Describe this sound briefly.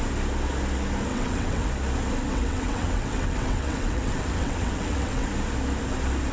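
A ferry's engines running steadily with a low drone, under the even rush of the churning wake at the stern.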